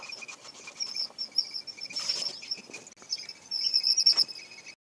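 Hands squeezing and mixing chopped jackfruit seeds, okra and onion in a plastic bowl, with soft wet squelches and rustles, over steady high chirping in the background. The sound cuts off suddenly near the end.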